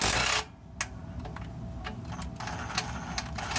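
Loud rustling knocks for about a second as the camera is set down face down, then faint, irregular clicking from a ratchet loosening the 14 mm oil pan drain bolt.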